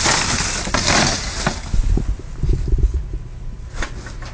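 Thin plastic shopping bag rustling and crinkling as it is handled, for about the first two seconds, followed by low knocks and bumps of items being moved about.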